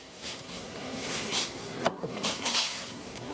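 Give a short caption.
Silicone spatula stirring and whipping a starch slurry into simmering sauce in a stainless steel saucepan, in repeated scraping strokes.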